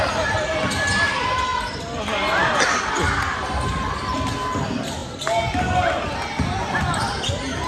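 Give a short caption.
Basketball game on a hardwood gym court: the ball is dribbled in repeated bounces, shoes squeak in short bursts and voices call out across the echoing gym.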